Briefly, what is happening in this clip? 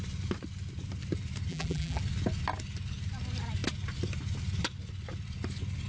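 Wet clay being worked by hand and pressed into a brick mould, giving irregular soft slaps and clicks over a steady low rumble.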